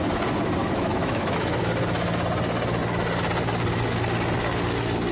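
Helicopter hovering overhead, its rotor and engine running over a steady rushing noise. A steady low hum sets in about one and a half seconds in and holds.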